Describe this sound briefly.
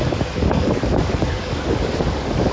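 City street ambience picked up by a phone microphone while walking: a steady low rumble of traffic, with wind buffeting the microphone.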